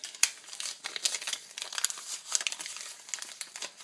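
Crinkling and rustling handling noise close to the microphone: a dense run of irregular crackles and rubs.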